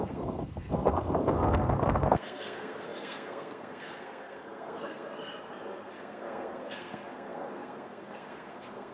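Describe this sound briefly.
Wind buffeting a phone microphone in loud gusts, with a few sharp cracks of bat on ball in cricket nets.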